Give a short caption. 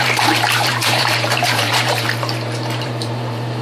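A baby squealing with delight.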